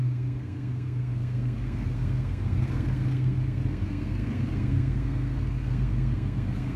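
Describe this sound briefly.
Quad bike engines running steadily as the bikes ride through a rock tunnel, the engine note shifting a little in pitch now and then.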